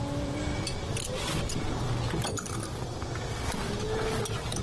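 Metal hand tools clinking and tapping against metal, a scatter of sharp clinks, over a low steady rumble.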